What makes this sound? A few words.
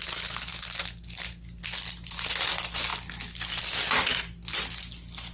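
plastic bag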